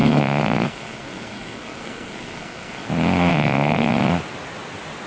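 Orange tabby cat snoring in its sleep: two snores, one right at the start and another about three seconds later, each lasting just over a second.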